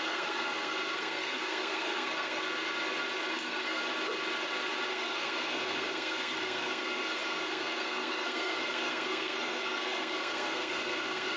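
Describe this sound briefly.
Milling machine running steadily with its spindle turning a small cutter. It makes an even whine of several steady tones that doesn't change in speed.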